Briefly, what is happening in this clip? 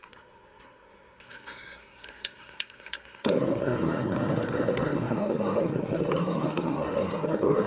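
A few sharp clicks.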